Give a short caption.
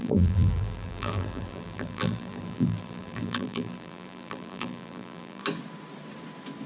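Irregular clicks and taps of a small hand tool and parts against the plastic and metal linkage of a Mercedes SLK230 Vario roof's flip shelf, with a few louder dull knocks.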